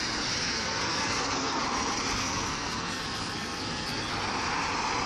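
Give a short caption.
Vehicle noise.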